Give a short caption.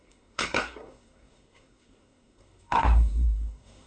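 Workshop handling sounds.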